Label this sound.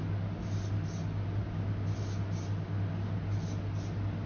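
spray can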